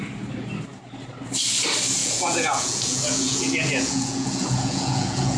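Food sizzling in hot oil in a restaurant wok: a loud hiss starts suddenly just under one and a half seconds in and carries on steadily, over a steady low hum.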